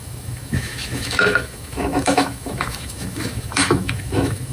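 Light metallic clinks and taps of hand tools against the parts of a split-open Honda EU2000i engine as they are handled, a few sharp ones among softer handling noise. The sharpest clink comes about one and a half seconds in, and others come a little after two seconds and near four seconds.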